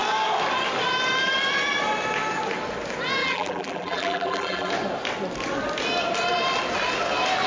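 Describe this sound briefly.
Several men shouting calls and encouragement from the sidelines, their voices overlapping and some held long and high-pitched.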